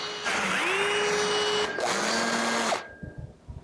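Power drill boring a pilot hole into a stainless steel post: the motor whine comes in two runs, the first rising in pitch as it spins up and the second at a lower speed, stopping about three seconds in.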